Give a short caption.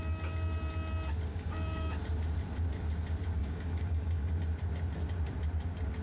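A train running, heard from inside the driver's cab as a steady low rumble.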